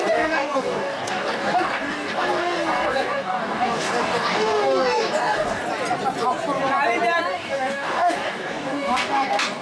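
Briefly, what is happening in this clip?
Speech only: men talking back and forth in a stage dialogue, with chatter from the crowd behind.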